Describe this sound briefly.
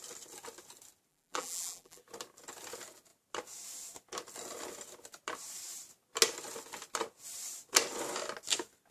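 Scotch Advanced Tape Glider (ATG tape gun) laying double-sided adhesive onto cardstock.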